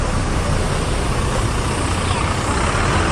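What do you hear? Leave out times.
Street traffic noise at a city junction, with a motor vehicle's engine running nearby as a steady low hum under the general road noise.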